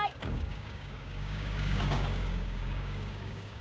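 Low, steady rumble of a motor vehicle engine, swelling around the middle and fading toward the end. A brief high-pitched voice-like call sounds at the very start.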